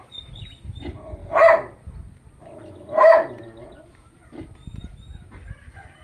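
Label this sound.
dog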